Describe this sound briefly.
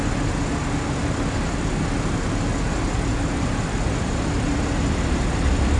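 Parked cars idling with a steady low hum.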